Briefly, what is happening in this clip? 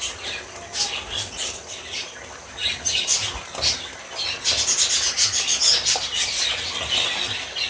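A spatula stirring and scraping the bottom of a nonstick wok of boiling sohan halwa mixture (milk, sugar and sprouted wheat), while the thickening mixture bubbles with many small crackles and pops.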